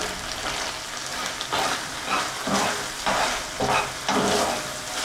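Tomato paste and a sautéed onion, carrot and sausage mix sizzling in hot oil in a pan while being stirred, with repeated scraping strokes of the utensil, about one to two a second.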